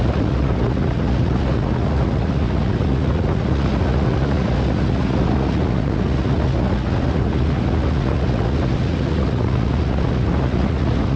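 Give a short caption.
Harley-Davidson Sportster XL1200R's air-cooled V-twin engine running steadily at cruising speed, with heavy wind noise on the microphone.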